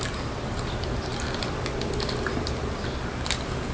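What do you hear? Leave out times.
A small plastic condiment sachet being worked and torn open by hand: scattered light crinkles and clicks over a faint steady low hum.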